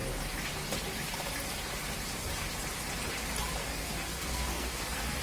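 Hands kneading and squeezing a basket of freshly grated coconut: a faint, steady soft crunching patter.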